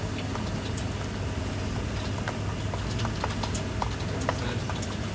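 Office room tone: a steady low hum with scattered light clicks and taps coming at irregular intervals.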